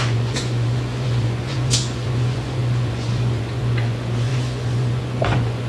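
Steady low hum of room tone with a few faint clicks and taps.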